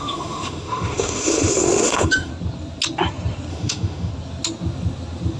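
Eating sounds from a man having soup: chewing, a noisy slurp about one and a half seconds in, then a few sharp clicks, likely a metal spoon touching the metal bowl.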